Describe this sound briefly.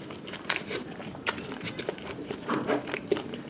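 Close-miked eating.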